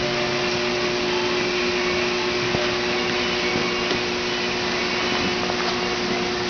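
Steady low hum with an even background hiss, broken only by a few faint clicks.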